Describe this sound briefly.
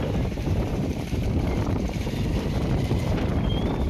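Wind buffeting the phone's microphone: a loud, steady, low rumble that rises and falls slightly.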